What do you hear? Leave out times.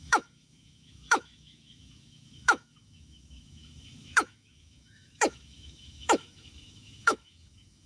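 Watercock (keb-keb) calling: a series of short, sharp notes, each dropping quickly in pitch.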